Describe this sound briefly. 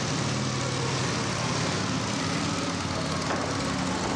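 Vintage 1920s Indian V-twin motorcycle running steadily at speed as it laps the wooden Wall of Death.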